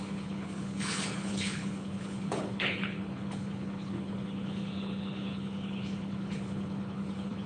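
Pool balls being struck: one sharp click with a brief ring about two and a half seconds in, over a steady low hum.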